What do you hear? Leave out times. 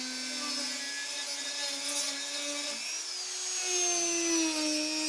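High-speed rotary tool with a small sanding drum sanding a cast-iron bolt-cutter handle, its motor whine dropping in pitch as the drum is pressed on and rising again as it eases off.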